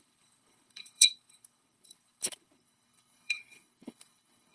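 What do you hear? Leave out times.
Pieces of cut steel stock clinking against each other and the bench as they are handled and their cut ends lined up: scattered metallic clinks with a short ring.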